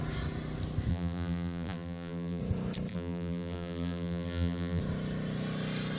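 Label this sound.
electric ducted fan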